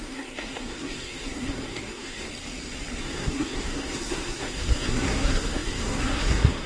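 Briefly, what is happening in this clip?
Mountain bike riding down a dirt trail: tyre noise and the rattle of the bike, with a low rumble that swells and fades several times.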